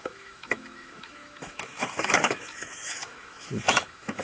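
Cardboard charts and small metal tools being handled in a drawer of a machinist's tool chest: rustling with scattered clicks and knocks, loudest about two seconds in and again just before four seconds.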